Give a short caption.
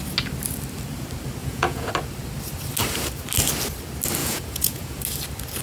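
Hands handling small glass and plastic bottles over a glass dish of slime: a string of light clicks and taps, with brief soft rustling squishes.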